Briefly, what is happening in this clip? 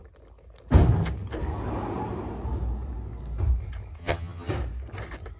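Calf sucking milk from a bottle teat, with many short wet sucking clicks and slurps.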